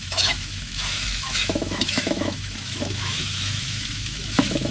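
A metal spoon stirring and scraping shredded young coconut around a hot metal wok, with irregular sharp scrapes and clinks against the pan over a steady cooking hiss.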